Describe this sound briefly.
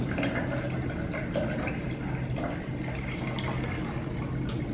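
Liquid being poured into a glass pitcher.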